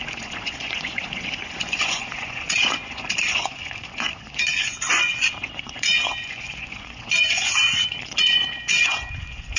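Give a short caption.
A flat metal spatula stirring a thick potato-and-taro curry in a metal kadai, scraping and clinking against the pan with some strokes ringing briefly.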